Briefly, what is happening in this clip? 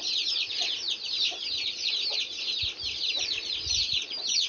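Free-range chicks peeping nonstop: a dense chorus of high, quick, downward-sliding peeps.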